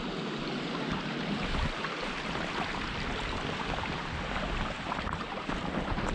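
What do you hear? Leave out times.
A mountain stream running over rocks, a steady rush, with scattered footsteps on stones.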